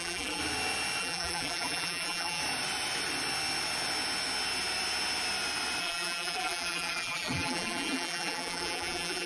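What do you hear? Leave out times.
Power drill turning a titanium-coated step drill bit through 1.0 mm stainless steel sink metal, cutting dry with a steady high whine over the motor; the friction heats the steel red-hot.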